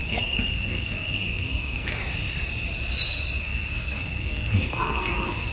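Steady high insect trill of crickets at night. About three seconds in, a small collar bell on one of the feeding kittens tinkles once.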